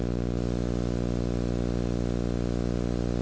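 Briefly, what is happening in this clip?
A steady electrical hum with many overtones, unchanging in pitch and level.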